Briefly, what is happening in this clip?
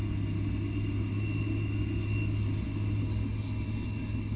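Big articulated tractor's diesel engine, heard from inside the cab, running steadily under load while pulling a plough, with a deep constant drone and a faint high whine.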